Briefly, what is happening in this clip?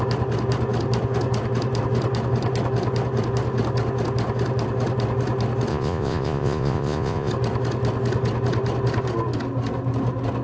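Home embroidery machine stitching a design in a hoop: rapid, even needle strokes over a steady motor hum.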